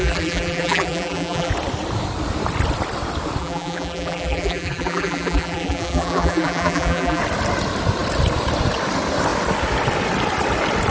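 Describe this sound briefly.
Steady rushing of a flowing river, with a gusty low rumble of wind buffeting the microphone.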